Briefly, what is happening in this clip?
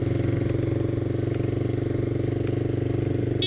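Honda CB 300R's single-cylinder engine running steadily at road speed, heard from the rider's seat.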